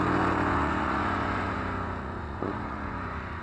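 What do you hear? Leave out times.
Ducati 748 SP's V-twin on a 50mm Termignoni race exhaust going past.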